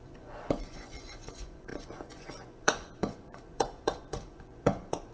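A metal spoon clicking and scraping against a ceramic bowl while dry flour and baking powder are measured and stirred. Sharp light taps come every half second to a second.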